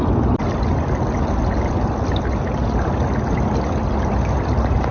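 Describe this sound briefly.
Small forest stream trickling steadily over pebbles and leaf debris.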